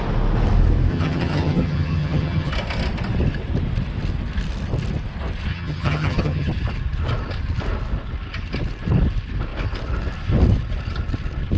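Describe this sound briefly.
Ride noise from a bicycle picked up by a handlebar-mounted action camera: wind buffeting the microphone and tyre rumble, with frequent short clicks and rattles from the bike.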